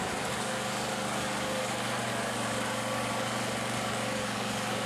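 Small gasoline portable generator engine running steadily at an even speed, just pull-started.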